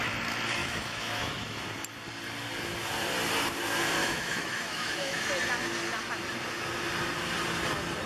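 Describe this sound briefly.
A vehicle engine running close by, a steady low hum, with people talking in the background.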